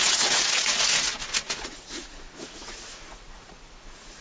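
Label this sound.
plastic wrap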